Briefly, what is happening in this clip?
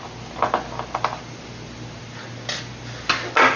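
Scattered light clicks and taps of a screwdriver and fingers on the plastic access panel under a notebook computer, as the panel's screws are undone and the cover is lifted off.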